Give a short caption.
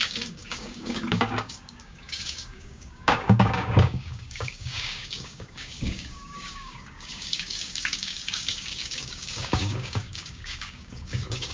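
Water running from a garden hose and tap, splashing into a plastic bucket and over wet concrete.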